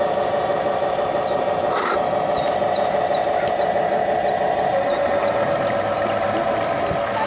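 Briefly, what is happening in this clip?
Radio-controlled model fireboat running on the water: a steady, slightly warbling whine.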